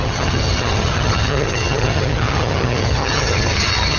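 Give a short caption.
Cascade and Columbia River Railroad freight train rolling by with a steady heavy low rumble, its wheels squealing high on the rails off and on.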